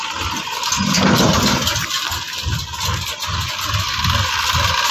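Tractor's diesel engine running with a low, uneven throb as it pulls an emptied trailer, with a brief louder burst about a second in.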